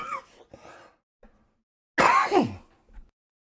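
A man's sudden non-speech vocal bursts: a short one at the start and a louder one about two seconds in whose pitch falls steeply, like a sneeze.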